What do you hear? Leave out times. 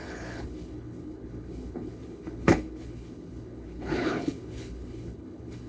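Steady low hum of a window air conditioner in a small room.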